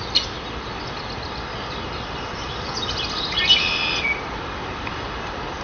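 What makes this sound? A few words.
bird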